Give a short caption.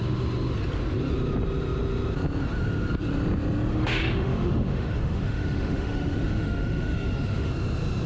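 Honda VFR800's V4 engine running at road speed, heard on board over a steady rush of wind.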